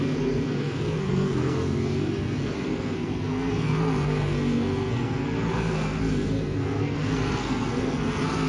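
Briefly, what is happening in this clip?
Dirt late model race cars running laps on a dirt oval, their engines revving up and down as they go around.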